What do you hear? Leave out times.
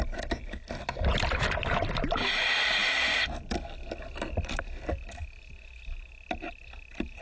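Underwater scraping of a boat's slotted hull intake grate with a hand scraper: many short, quick strokes of the blade on the grate and hull.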